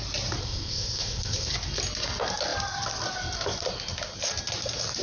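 A rooster crowing once in the background, one held call of about a second, over scattered light clicks and taps.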